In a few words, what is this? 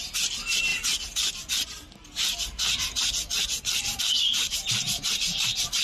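knife chopping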